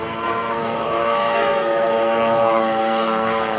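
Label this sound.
model airplane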